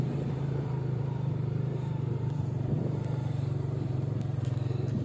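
A vehicle engine running steadily, a continuous low hum with a rough rumble that holds level without revving up or down.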